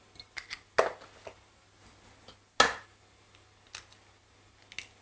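Eggshells cracked and handled as eggs are separated by hand: two sharp cracks about two seconds apart, with lighter clicks of shell around them.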